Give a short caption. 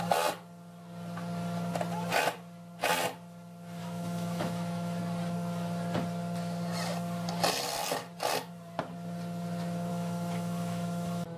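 Cordless drill driving screws into plywood cabinet panels in short bursts.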